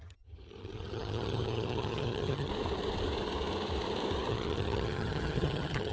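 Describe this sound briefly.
Steady mechanical hum of a paddlewheel pond aerator's motor.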